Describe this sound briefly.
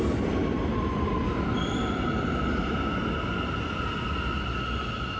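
New York City subway train rolling into the station with a rumble that builds.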